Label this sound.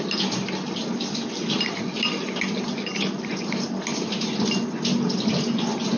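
water tap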